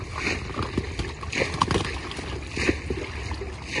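Water in a shallow ditch splashing and sloshing as people work through it for fish, in about four separate splashes roughly a second apart.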